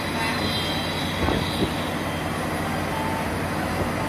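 Tour boat's engine running steadily under a broad rush of noise, with two short knocks close together about a second and a half to one and a half seconds in.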